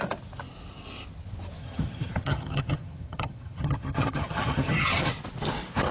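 Hands working a plastic footwell light pod and its push pin into a carpeted under-dash trim panel: scattered clicks, knocks and scrapes of plastic and fabric.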